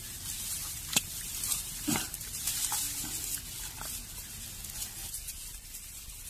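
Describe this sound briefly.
Hands squelching and churning through thick wet mud while feeling for an eel in its burrow.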